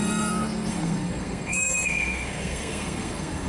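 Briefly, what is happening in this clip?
Heavy diesel trucks in traffic.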